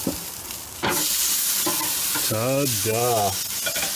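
Rib steak sizzling on a hot barbecue grill as it is flipped over: the sizzle flares up sharply about a second in, as the steak lands on the grate, then settles into a steady sizzle.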